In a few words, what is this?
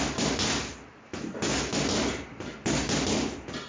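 punches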